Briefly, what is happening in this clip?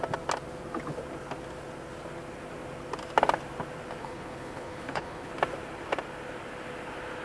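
Car driving slowly, heard from inside the cabin: a steady road and engine hum with scattered sharp clicks and rattles.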